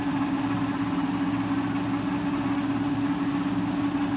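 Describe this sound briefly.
Sonalika DI 750 tractor's four-cylinder diesel engine running steadily under load while driving a straw reaper, heard as an even, unchanging machine drone with a strong steady hum.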